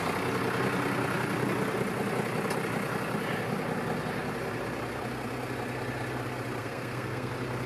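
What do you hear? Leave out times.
John Deere 6910 tractor's six-cylinder diesel engine idling steadily.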